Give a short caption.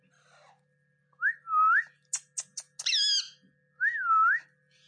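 Indian ringneck parakeets whistling and calling.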